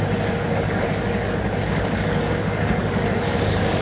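Steady low rumble of a running motor vehicle, with a faint steady hum above it and no separate events.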